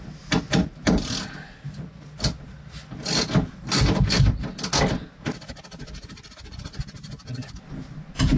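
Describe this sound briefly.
Scattered knocks, taps and rubbing from hands working on a motorhome's wooden bed platform and its frame.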